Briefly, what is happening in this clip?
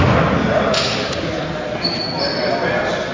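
Basketball game in a gym hall: a ball being dribbled on the wooden court, with short high sneaker squeaks and people talking and calling out through it.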